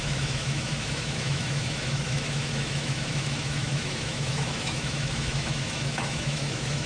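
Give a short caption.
Mustard-paste fish curry sizzling steadily in a frying pan over turned-up heat, with a low steady hum underneath.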